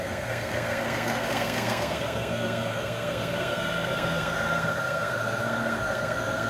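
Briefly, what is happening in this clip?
Electric motor of a model diesel switcher locomotive running on the layout track: a steady whine with wheel rumble.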